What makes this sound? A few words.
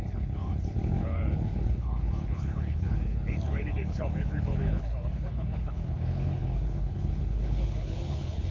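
car engine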